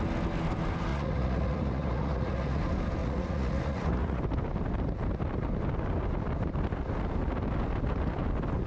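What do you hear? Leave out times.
Steady wind noise rushing over the microphone of an action camera on a racing bicycle moving at race speed in a group of riders.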